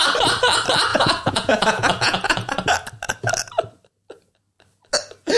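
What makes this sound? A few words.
laughter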